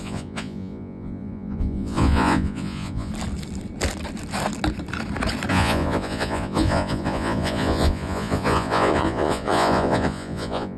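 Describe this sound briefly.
Paper and wrapping handled by hand.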